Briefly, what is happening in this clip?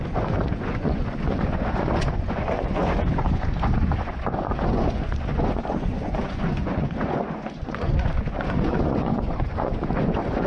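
Mountain bike descending a steep, loose dirt trail: tyres skidding and scrabbling over dusty dirt and stones while the bike clatters over the bumps, a continuous uneven noise with many sharp knocks.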